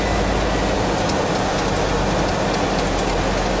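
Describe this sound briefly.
Steady rushing cockpit noise on the flight deck of a Boeing 737-300 in flight: airflow and air conditioning.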